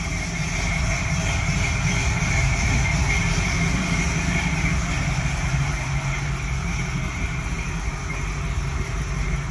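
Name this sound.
car engine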